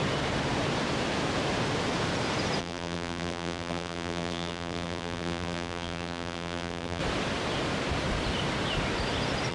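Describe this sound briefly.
Steady outdoor ambience, an even hiss of background noise, with a few faint, short bird chirps now and then.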